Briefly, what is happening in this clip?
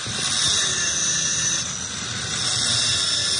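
A high-speed grinder working on the metal of a clutch-finger flywheel.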